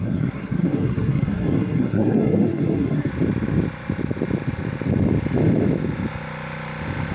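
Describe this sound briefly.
Honda Rubicon 520 ATV's single-cylinder engine running as it ploughs through deep snow on Camso X4S rubber tracks, coming closer.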